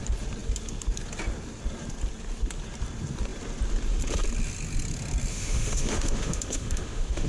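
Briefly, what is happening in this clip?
Giant mountain bike riding over dirt singletrack: tyres rolling over roots and rough ground, with the frame and chain rattling in frequent clicks and knocks over a steady low rumble.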